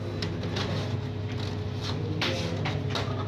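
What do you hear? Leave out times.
Sharp plastic clicks and knocks from the HP LaserJet MFP M233dw's back cover being unscrewed and pulled off its clips.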